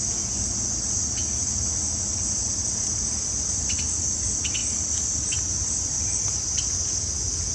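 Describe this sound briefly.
Steady, unbroken high-pitched chorus of insects singing in the trees, over a faint low steady rumble.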